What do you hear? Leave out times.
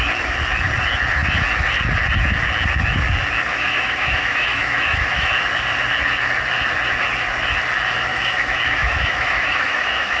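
Dense chorus of many frogs calling together at night, a steady massed trilling with no single voice standing out.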